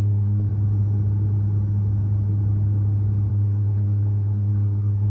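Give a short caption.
Cabin drone of a De Havilland Canada Dash 8 Q400's turboprop engines and propellers.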